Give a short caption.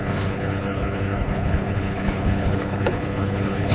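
Steady low hum with even overtones, from a boat's engine idling, with a couple of brief faint hisses.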